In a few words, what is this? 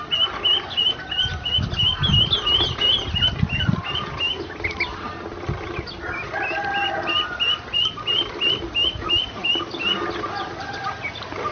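duckling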